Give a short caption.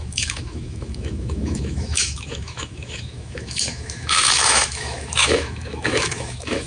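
Close-miked eating of battered fried food: crunchy bites and chewing.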